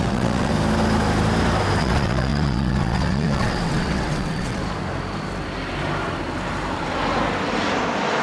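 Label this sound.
truck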